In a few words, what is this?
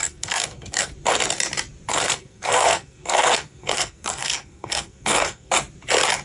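palette knife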